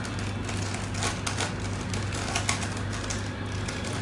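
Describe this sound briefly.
A 3x3 Rubik's cube being turned quickly by hand, its plastic layers clicking and clacking in irregular runs, over a steady low hum.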